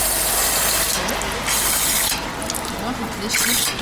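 Water running from a public street drinking-water tap into a plastic bottle, a hiss that breaks off about a second in, comes back briefly and stops a little after two seconds, over a steady traffic rumble.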